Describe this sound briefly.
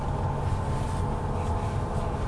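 Jeep Renegade Trailhawk's 2.0-litre diesel engine running as the car drives slowly over rough dirt, heard inside the cabin. It is a steady low rumble with a thin, steady whine above it.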